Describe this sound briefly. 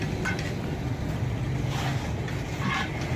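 Steady low vehicle rumble, with occasional sharp metal clinks and knocks from steel tire tools working the bead of a tubeless truck tire off its steel rim.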